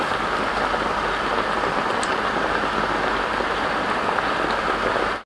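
Steady, even hiss like rain falling, cutting off suddenly near the end.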